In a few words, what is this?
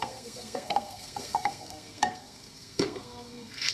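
frying pan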